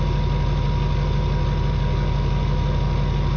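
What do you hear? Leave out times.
LBZ Duramax 6.6-litre V8 turbodiesel idling steadily through a straight-pipe exhaust, with an even low rumble.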